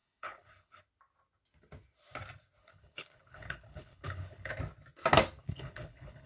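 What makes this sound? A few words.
die-cutting machine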